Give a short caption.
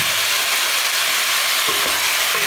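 Chicken breast strips and onion sizzling steadily in hot vegetable oil while being stirred.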